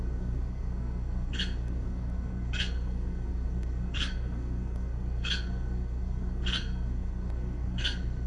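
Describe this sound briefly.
Young male Pacific chorus frog (Pseudacris regilla) giving its advertisement call.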